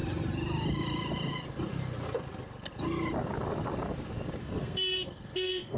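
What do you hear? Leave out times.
Motorcycle running along a rough village road, with engine and road rumble throughout.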